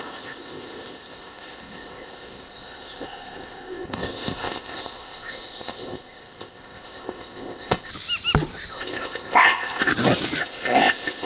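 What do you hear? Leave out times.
A dog barking.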